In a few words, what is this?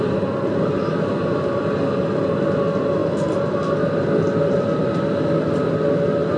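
diesel train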